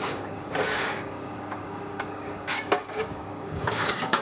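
Stainless steel baking pans and small steel cups scraping and clinking against the oven's wire rack and metal tray as they are lifted out, with a slide about a second in and sharp knocks near three seconds and just after four. A low steady hum runs underneath and stops about three seconds in.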